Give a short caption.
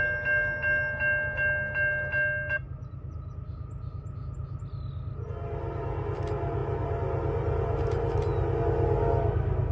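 Approaching CSX freight locomotive's multi-note air horn sounding the grade-crossing signal of long, long, short, long, over a growing rumble of the train; the horn chord drops in pitch as the locomotive reaches the crossing.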